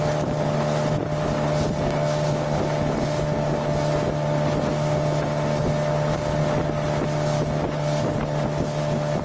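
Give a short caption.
Motorboat engine running steadily under the rush of spray and wind as the boat cuts through the water.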